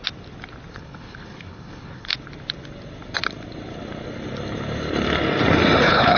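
A youth Arctic Cat ZR 120 snowmobile approaches and passes close by, its engine and track growing steadily louder from about halfway through to a peak near the end. A few sharp ticks come in the first half.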